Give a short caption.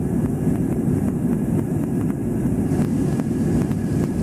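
Airliner cabin noise in flight: a steady low rumble of the engines and the air rushing past the fuselage, with a faint steady high hum.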